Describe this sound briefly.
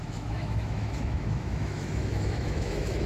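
Road traffic on a town street.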